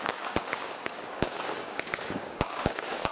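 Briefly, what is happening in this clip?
Consumer aerial fireworks going off in rapid, irregular succession.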